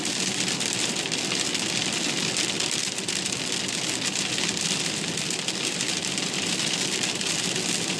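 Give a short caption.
Steady noise of a car driving in rain, heard from inside the cabin: rain on the windscreen and body mixed with the car's running noise on the wet road.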